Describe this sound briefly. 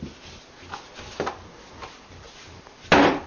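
Pizza dough being slapped down onto a wooden tabletop: four heavy smacks with a few softer knocks between.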